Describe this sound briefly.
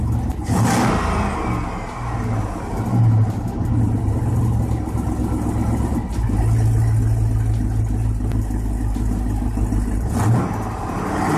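A 5.3-litre LS V8 running, revved up several times with the revs rising and falling back to idle.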